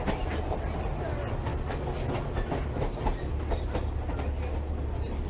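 Inside a moving passenger train car: a steady low rumble with irregular clicks and rattles of the running gear and coach fittings. It starts abruptly a moment in and cuts off sharply just before the end.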